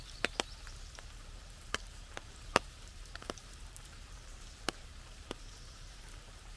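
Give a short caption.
Scattered raindrops tapping on an umbrella.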